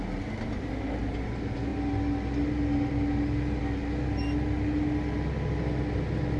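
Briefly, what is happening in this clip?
Case Maxxum 125 tractor's six-cylinder diesel engine running steadily under load while pulling a stubble cultivator through the soil, heard from inside the cab.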